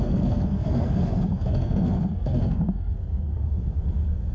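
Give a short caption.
Vande Bharat Express, an electric multiple-unit train, passing close by at speed.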